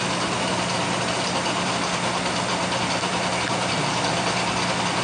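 Steady low electrical hum of a reef aquarium's pumps running, over a faint even hiss, with one small tick about three seconds in.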